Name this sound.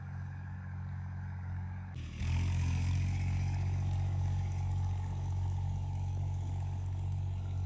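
tractor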